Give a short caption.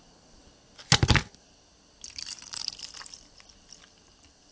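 Close-miked food-preparation handling sounds.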